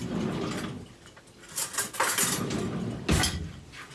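A metal fork and a china plate clinking: a few sharp clinks about two seconds in, then a single louder knock just after three seconds.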